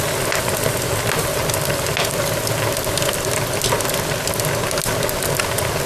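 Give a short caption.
Wood logs burning in a fireplace, crackling with irregular sharp pops.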